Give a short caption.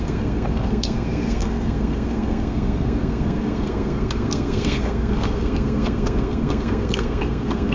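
Close-miked chewing of a poke bowl of raw yellowtail and other fish with sushi rice and mixed greens: wet chewing broken by many small crisp clicks and crunches.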